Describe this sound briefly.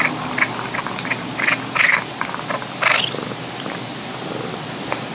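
A domestic cat purring softly while it chews and suckles on a person's finger, its mouth making irregular small clicks and smacks. This is a nursing-like chewing habit, which the owner takes for grooming behaviour.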